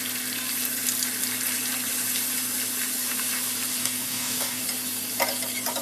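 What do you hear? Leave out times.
A large puri frying in hot oil in a kadhai, sizzling steadily, with a few sharp clinks of the slotted spoon against the pan.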